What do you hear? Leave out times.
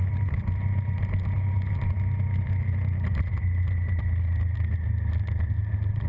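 Onboard sound of a Suzuki SV650's V-twin engine running at speed under a constant rush of wind. It is a steady, loud drone whose pitch drifts slightly up and down.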